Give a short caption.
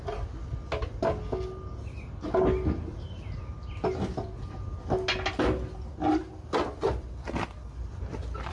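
Metal clanks and knocks, several with a short ringing note, from hands and tools working on a small engine as it is unbolted and lifted off its mount.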